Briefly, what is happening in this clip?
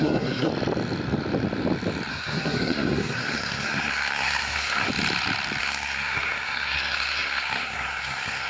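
New Holland 7840 tractor's diesel engine running steadily under load while it pulls an 18-disc harrow through dry ground, heard from across the field, with irregular gusts of wind on the microphone.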